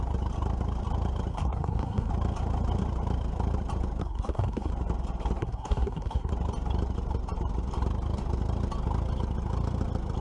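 Antique tractor engine running steadily at idle with its fuel shut off, being left to run its carburetor dry.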